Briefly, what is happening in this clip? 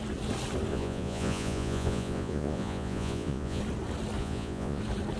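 Jet ski engine running at low speed with a steady hum, under heavy wind buffeting on the microphone and water splashing at the hull.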